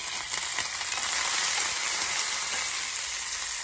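Fresh curry leaves sizzling in hot oil with cumin seeds and dried red chillies in a small steel kadai: a steady, dense sizzle with small crackles, the tempering (tadka) for a chutney.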